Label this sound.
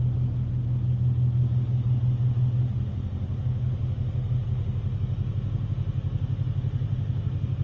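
car engine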